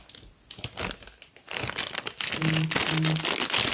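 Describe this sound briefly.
Clear plastic watch wrapping crinkling and rustling as it is handled and pulled off the watch, in irregular bursts.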